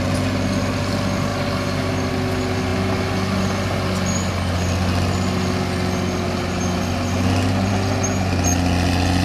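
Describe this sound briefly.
CAT D6R XL bulldozer's diesel engine running under work.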